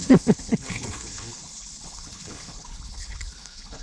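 A small largemouth bass being swung in on the line and handled for unhooking: a quick cluster of sharp knocks and slaps about half a second in, then softer rubbing and clicks.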